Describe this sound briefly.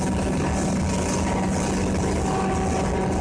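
Raymond roller mill grinding plant running: a loud, steady machine drone with a constant low hum and a fainter higher whine.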